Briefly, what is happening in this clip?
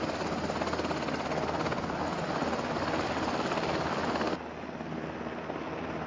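UH-60L Black Hawk helicopters' twin-turbine engines and main rotors running, a steady helicopter noise.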